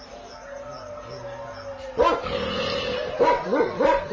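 A dog barking in short yips, starting about halfway in, with a quick run of them near the end.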